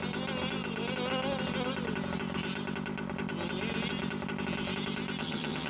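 Small gas two-stroke engine of a Losi 5ive-T 1/5-scale RC truck running with a rapid, even pulse, its pitch wavering up and down with the throttle.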